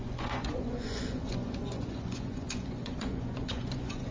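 Small plastic clicks and taps of wire-harness connectors being handled and pushed into a laser printer's circuit board, irregular and scattered, over a steady low hum.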